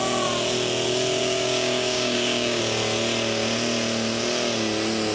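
John Deere Light Limited Super Stock pulling tractor's engine running flat out as it drags the weight-transfer sled down the track: a loud, steady drone whose pitch wavers slightly.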